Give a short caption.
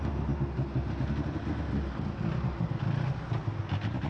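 Toyota rally car's engine revving and pulling away, its pitch rising and falling several times.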